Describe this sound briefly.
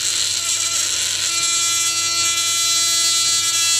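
Handheld electric mini grinder (rotary tool) with a small ball burr, running at a steady high-pitched whine while it grinds down a glued eMMC chip on a circuit board. The bit is worked slowly so as not to cut the board's traces.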